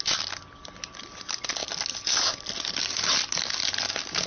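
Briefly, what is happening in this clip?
Wrapper of a 2011-12 NBA Hoops basketball card pack being torn open and crinkled.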